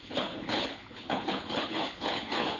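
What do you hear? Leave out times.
Children's swing car rolling on a wooden floor.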